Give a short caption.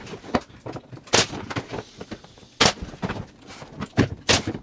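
Pneumatic nailer firing nails into quarter-round trim along a cabinet kick plate.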